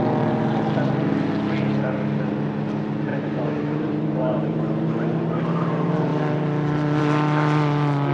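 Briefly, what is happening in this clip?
Engines of two pre-war sports racing cars running hard together through a corner.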